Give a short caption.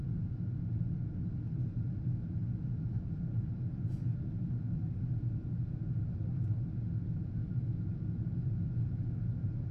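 Steady cabin noise inside a Boeing 777-200 airliner in flight on approach: an even, loud low roar of engines and rushing air.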